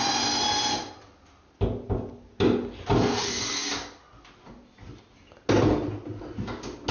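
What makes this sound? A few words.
cordless drill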